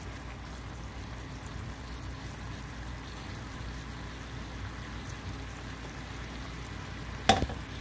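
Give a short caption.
Green beans sizzling and frying in a hot pan as they are stir-fried.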